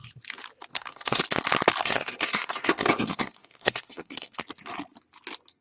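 A foil trading-card pack being torn open and its wrapper crinkled, densest for a couple of seconds starting about a second in, then lighter rustles and clicks as the cards are handled.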